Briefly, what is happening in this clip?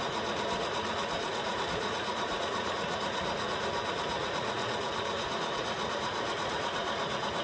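Vertical milling machine's face mill cutting across a solid aluminium block: a steady machining sound with a fast, even rhythm that holds constant throughout.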